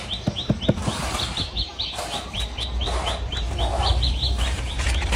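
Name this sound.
bird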